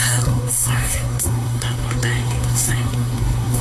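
A woman whispering close to the microphone, in short hissy bursts, over a loud steady low electrical hum.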